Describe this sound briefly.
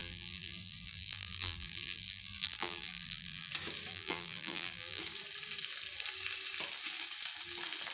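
Chopped okra going into a kadhai of hot mustard oil with fried onions and potatoes, sizzling as it hits the oil.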